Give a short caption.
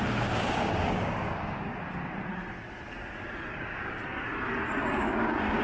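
Road traffic going by.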